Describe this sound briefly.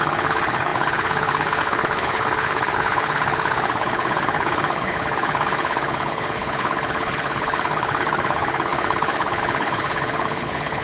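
A motor-driven machine running steadily with a dense rushing of water over it.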